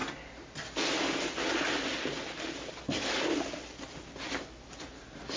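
Rustling of foam packing peanuts and packaging as a hand rummages through a cardboard box, with a light knock about two and a half seconds in.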